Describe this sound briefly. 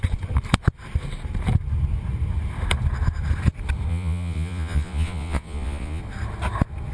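Rushing wind, engine and spray on a speeding RIB, heard as a heavy, buffeting low rumble muffled by a GoPro's waterproof housing. Water slaps and knocks against the hull and camera throughout.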